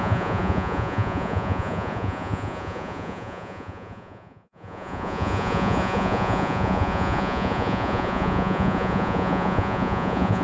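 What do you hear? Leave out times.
City street traffic: steady noise of passing cars and engines with a low rumble.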